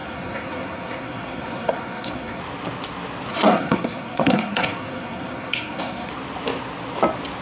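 Scattered clicks and clinks of eating at a table: a spoon on a plate and a hand taking snacks from a clear plastic jar. They come in a cluster from about one and a half seconds in, the loudest a little under three and a half seconds in, over a steady faint hiss.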